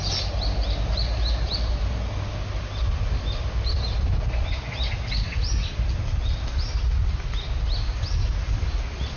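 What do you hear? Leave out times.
Small birds giving many short, high chirps over a steady low outdoor rumble.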